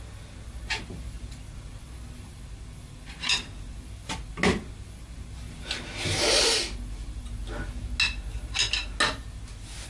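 Scattered wooden clicks and knocks of drumsticks being handled and tapped lightly around a drum kit, about eight in all, with a rushing noise that swells and fades for about a second midway.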